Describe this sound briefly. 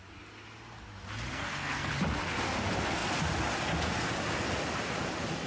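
Jeep Gladiator pickup driving through a deep mud puddle.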